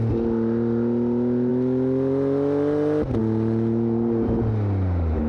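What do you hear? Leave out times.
Maserati MC20's twin-turbo V6 under hard acceleration, heard from outside at the rear of the car: the revs climb steadily and drop sharply at each gearshift, several times over.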